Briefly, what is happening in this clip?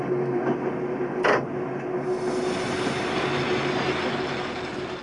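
Train running along the track.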